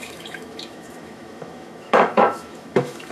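Water poured into a stainless steel pot of tomato stew, then a spoon knocking against the pot a few times as the stew is stirred, the loudest knocks about two seconds in with a short metallic ring.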